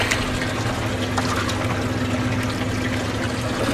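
Water trickling and splashing steadily, with a faint low hum underneath.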